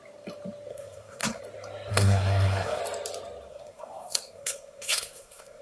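Scattered light clicks and ticks of small parts being handled at a workbench, with a short low buzz about two seconds in that is the loudest thing heard.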